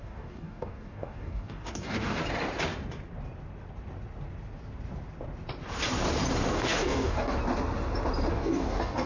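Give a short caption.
Steady low rumble inside a moving train carriage.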